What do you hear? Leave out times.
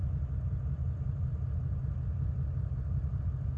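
Duramax diesel pickup engine idling steadily with a low rumble.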